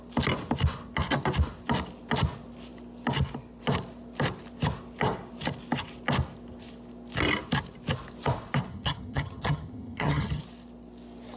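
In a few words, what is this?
knife chopping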